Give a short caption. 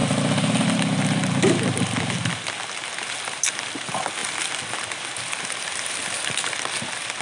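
A wood-hauling gerandong motorcycle's engine idles low and steady.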